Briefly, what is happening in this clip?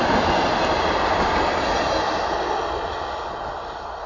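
Electric-locomotive-hauled passenger train passing close by.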